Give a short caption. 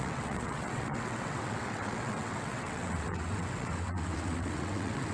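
Steady, loud city street traffic noise from passing cars and other motor vehicles.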